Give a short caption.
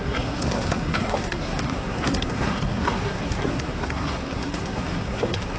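Wind and choppy water around a fishing kayak at sea, a steady rushing noise with wind buffeting the microphone. Scattered small ticks and taps come through it irregularly.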